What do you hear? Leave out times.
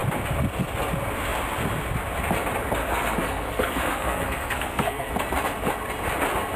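Loaded open coal wagons of a long freight train rolling past, their wheels clacking on the rails over a steady rolling rumble.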